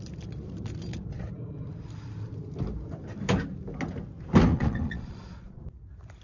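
Keys jangling and latch clicks as the rear hatch of a pickup canopy on a 2007 Toyota Tacoma is unlocked and lifted, then the tailgate latch clicks and the tailgate drops open with a loud clunk about four and a half seconds in.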